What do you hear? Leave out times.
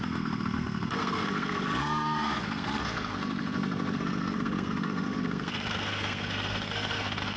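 Two-stroke gas engine of a Primal RC Raminator, a giant radio-controlled monster truck, running as the truck drives.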